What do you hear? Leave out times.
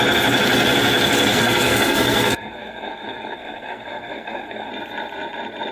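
Wood lathe running steadily with sandpaper held against a spinning epoxy-resin mug blank: an even motor hum under the hiss of the abrasive.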